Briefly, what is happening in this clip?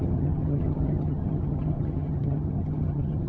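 Airbus A350-900 landing, heard inside the cabin.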